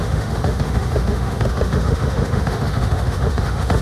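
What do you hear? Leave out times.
An engine idling steadily, a loud low rumble that runs on without a change in speed.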